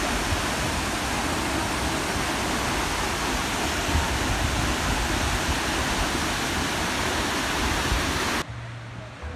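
Waterfall plunging into a pool: a steady, dense rush of falling water that cuts off suddenly near the end, leaving a much quieter background.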